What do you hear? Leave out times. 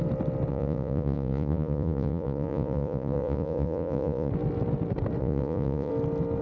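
Yamaha R1M crossplane inline-four with an SC Project exhaust running at a steady cruise under light throttle.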